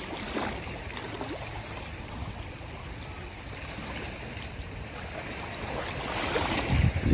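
Small sea waves lapping and sloshing against shoreline rocks, with wind rumbling on the microphone. A louder slosh comes about six and a half seconds in.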